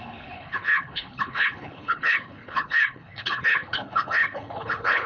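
Helmeted guinea fowl calling: a rapid run of short, sharp calls, several a second.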